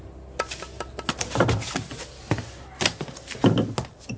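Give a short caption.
Café handling sounds: irregular knocks and clicks on wood, with a few heavier thumps.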